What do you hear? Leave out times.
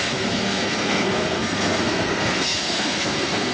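Freight cars rolling past close by: a steady rumble and clatter of steel wheels on rail.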